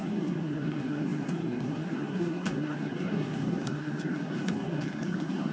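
Cabin noise of a Boeing 737-800 taxiing, its CFM56 engines at idle: a steady hum with a faint steady high whine above it. A few light clicks and rattles come through, the sharpest pair near the end.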